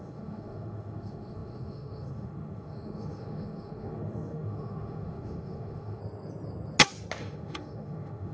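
Air rifle fired at a spotted dove: one sharp crack about six and a half seconds in, followed by a fainter click, over a steady chirring of insects.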